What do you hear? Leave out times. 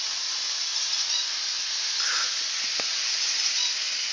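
N scale model train running on its track.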